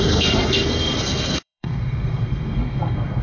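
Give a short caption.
Roadside crowd and traffic: a steady low rumble of passing vehicles with faint talking from the onlookers.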